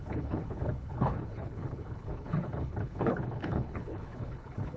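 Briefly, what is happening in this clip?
Steady low rumble of a small boat at sea with wind on the microphone, scattered short knocks, and faint indistinct voices in the background.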